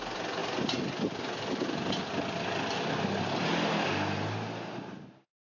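Engine of a small red dump truck, loaded with rubbish, running as it pulls away along the street. The sound cuts off suddenly about five seconds in.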